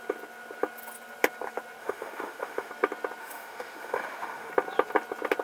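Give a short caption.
Yeast dough being rolled into balls by hand: a dense, irregular sticky crackling of small pops as air bubbles in the soft dough burst under the palms. A faint steady hum runs underneath.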